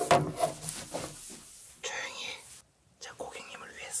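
A voice close to the microphone, speaking and then whispering.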